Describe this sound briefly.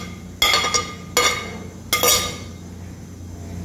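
Metal spoon scraping and knocking diced tomato off a ceramic plate into a metal pot.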